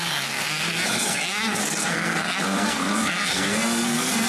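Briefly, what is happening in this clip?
Several motocross bikes' engines revving, their pitch rising and falling with each throttle change and gear shift, several bikes overlapping.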